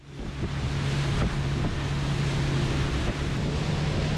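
Small open fishing boat running fast: a steady engine hum under wind buffeting the microphone and the rush of water along the hull and wake. Fades in at the start.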